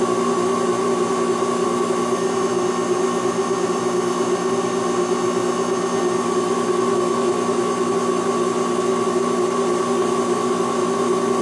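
Small pen-turning lathe running steadily with a constant motor whine and hum while a paper towel buffs a shellac friction finish on the spinning white oak pen blank.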